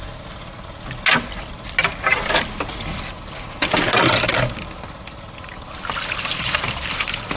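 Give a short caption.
Water splashing and dripping around a small outrigger fishing boat, with a few short splashes over a low steady wash.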